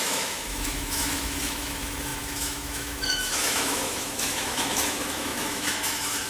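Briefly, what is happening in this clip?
Dry branches of a hanging tree scraping and crackling across a concrete floor, with scattered small knocks over a steady noisy scratching. A faint steady hum runs underneath and drops out now and then.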